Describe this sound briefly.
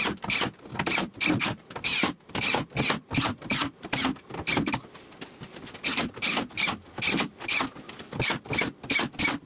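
Cordless drill driving screws into MDF strips in short bursts of motor whine.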